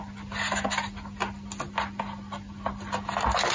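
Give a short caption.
Soft paper rustles and slides as the thick pages of a hardcover photo book are handled, smoothed flat and turned. The noises come in short bursts.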